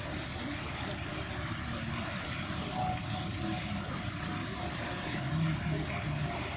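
River cruise ship's engines running with a steady low rumble and the churn of its propeller wash as the ship gets under way out of a lock chamber; a faint thin whine joins the rumble about halfway through.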